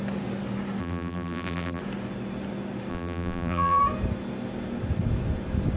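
A cat meows once, briefly, about three and a half seconds in, over a steady low hum. A few low thumps follow near the end.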